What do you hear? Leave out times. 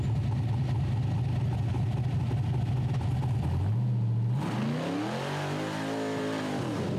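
Rock-bouncer buggy engine at full throttle, held at high revs throughout.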